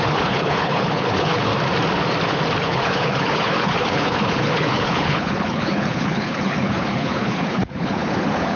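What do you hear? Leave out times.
Shallow, rocky mountain river rushing over stones.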